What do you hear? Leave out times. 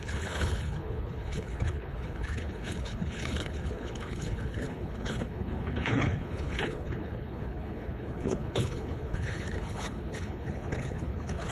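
Handling noise: a few scattered knocks and scraping rustles as the parts and packaging of a power steering hose kit are handled, over a steady background noise.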